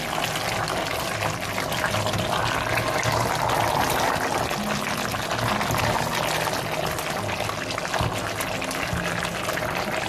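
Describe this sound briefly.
A spoon stirring thick, simmering chicken curry with peanut butter in a stainless steel pot: continuous wet stirring and bubbling, with light clicks and scrapes of the spoon against the pot.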